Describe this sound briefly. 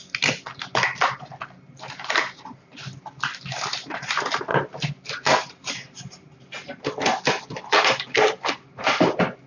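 Foil trading-card packs being torn open and the cards handled: irregular crinkling and rustling of wrappers and cards sliding in the hands.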